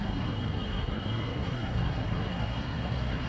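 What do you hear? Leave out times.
Motorcycle riding along a road in traffic: the steady rumble of the TVS Apache RTR 160 4V's engine and wind noise.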